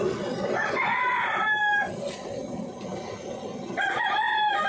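A rooster crowing twice, each crow a little over a second long with a slightly falling pitch, about three seconds apart. A steady hiss carries through the first second.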